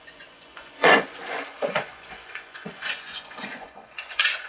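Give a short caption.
Handling knocks of a wooden plane body being set into a wooden bench vise.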